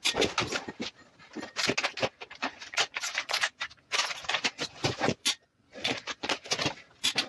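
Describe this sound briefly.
Crankshaft of a freshly assembled bare engine block being turned over by hand with a long wrench on its nose, checking that it turns freely.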